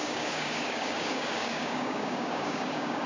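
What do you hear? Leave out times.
Osaka subway 70 series linear-motor train running out of the station into the tunnel: a steady rumble of the running train with a steady low hum under it.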